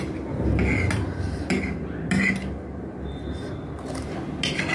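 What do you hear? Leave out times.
Metal spoon and fork scraping and clinking against a plate as the last noodles are gathered up, in a series of short sharp scrapes and taps.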